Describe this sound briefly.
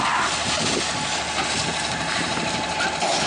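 McNeilus rear-loader garbage truck on a Peterbilt 348 CNG chassis running at the curb: a steady engine rumble with a whine that rises and falls in pitch. Over it come several sharp bursts and the crunching and rustling of branches and shrub clippings thrown into the rear hopper.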